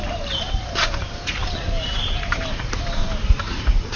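Footsteps of someone walking on a concrete bridge, with low wind rumble on the microphone. Behind them a short rising-and-falling call repeats about twice a second, and a few brief high chirps come through.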